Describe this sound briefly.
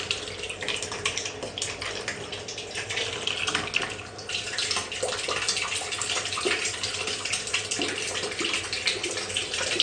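Jet of water from a mini submerged 6 V DC brushed pump falling back into a plastic basin of water, splashing steadily. The pump itself is barely heard over the flowing water.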